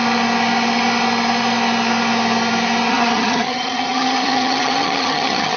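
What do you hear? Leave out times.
Ridgid power pipe-threading machine running, its motor and spinning chuck giving a steady hum while the die head cuts threads on rigid conduit.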